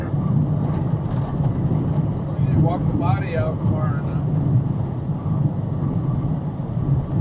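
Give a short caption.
Steady low drone of engine and road noise inside a truck cab at highway speed, with faint speech now and then.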